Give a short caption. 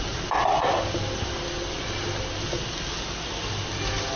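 A spatula stirring and scraping cluster beans in a frying pan over a steady low sizzle.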